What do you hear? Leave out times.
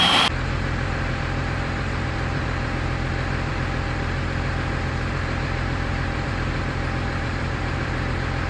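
12-valve Cummins diesel running on a hub dyno.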